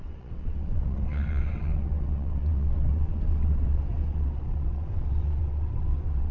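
Steady low road and engine rumble heard inside a moving car's cabin, with one brief higher-pitched sound about a second in.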